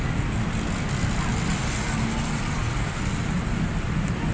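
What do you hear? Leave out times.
Busy urban street traffic: motor scooters and cars passing, a steady mix of engine hum and road noise.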